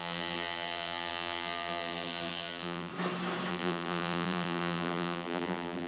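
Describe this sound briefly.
Steel parts of an agitator being assembled by hand.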